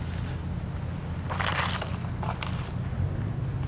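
Mountain bike rolling slowly over rough, littered pavement: a steady low rumble, with a brief crunching rush about one and a half seconds in and a couple of small clicks just after.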